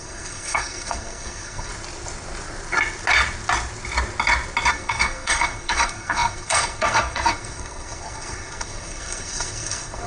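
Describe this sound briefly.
Maggi instant noodles frying in oil in a metal pan with a faint steady sizzle.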